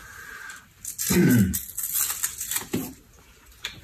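Velcro straps being pulled and fastened around a PVC pipe frame. There is one louder rasping tear about a second in, followed by a few smaller handling rustles.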